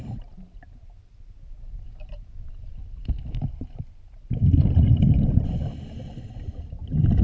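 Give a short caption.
A scuba diver breathing through a regulator underwater.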